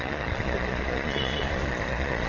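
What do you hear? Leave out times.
A vehicle's reversing beeper sounds a regular series of short beeps at one pitch over low traffic noise.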